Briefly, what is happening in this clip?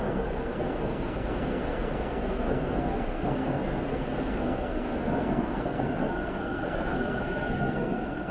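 TTC Line 2 T1 subway train pulling out of the station platform, its cars running past with a steady rumble and a thin wheel squeal.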